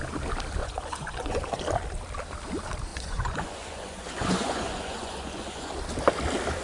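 Sea kayak landing on a sandy beach: small knocks and scrapes of the hull and paddle against sand and water, with one louder bump near the end.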